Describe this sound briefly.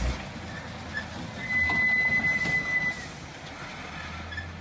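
Mercedes-Benz Unimog diesel engine working hard under load, towing a loaded hay-bale trailer through mud.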